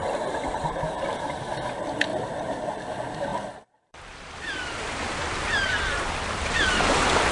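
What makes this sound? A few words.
water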